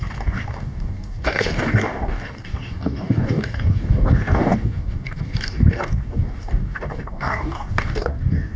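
Kayak paddle strokes dipping and splashing in calm creek water, about one stroke every second and a half, over a low rumble of wind on the microphone.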